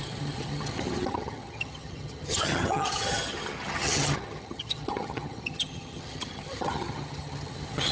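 Tennis balls struck with sharp pops and bouncing on a hard court during rallies. About two and a half seconds in, a burst of crowd applause and cheering runs for nearly two seconds, then the hits resume.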